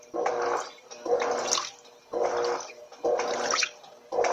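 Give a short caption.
Electrolux Turbo Economia 12 kg (LTE 12) top-loading washing machine agitating a load of microfiber blankets in deep water.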